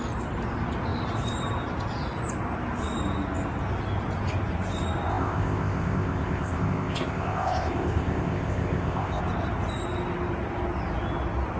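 Outdoor ambience: small birds chirping now and then over a steady low background rumble.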